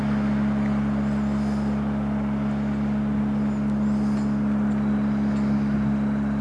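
Tiller-steered outboard motor running steadily at speed, a constant droning note as it pushes the boat through a turn.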